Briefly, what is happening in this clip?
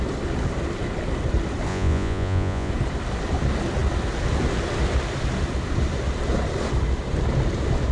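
Small waves breaking and washing up on a sandy shore, swelling now and then, with wind rumbling on the microphone.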